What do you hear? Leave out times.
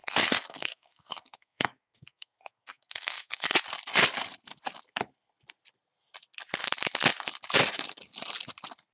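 Foil trading-card pack wrappers being torn open and crinkled by hand, in several bursts of crackling with short pauses between.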